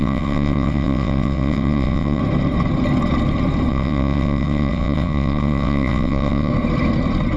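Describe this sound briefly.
ATV engine running steadily while riding along a dirt track.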